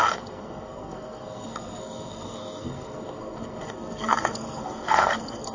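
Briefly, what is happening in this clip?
Underwater audio through a camcorder housing: a scuba diver's exhaled bubbles from the regulator.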